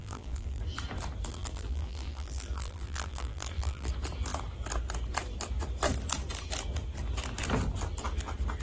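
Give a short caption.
Two baby rabbits chewing cabbage leaves: a fast, faint, continuous crunching and tearing of crisp leaf.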